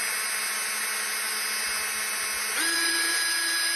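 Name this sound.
cordless drill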